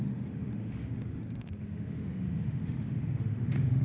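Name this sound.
traffic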